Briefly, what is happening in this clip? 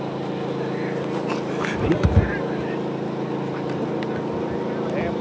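Outdoor football practice ambience: distant shouts and voices of players and coaches over a steady low hum. Scattered sharp knocks and claps stand out a few times.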